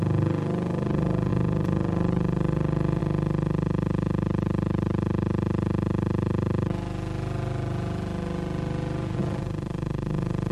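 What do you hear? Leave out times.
Military vehicle engines running in a steady drone.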